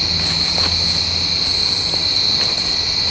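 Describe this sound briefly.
Night insect chorus of crickets, a steady high-pitched trill, with a few faint ticks now and then.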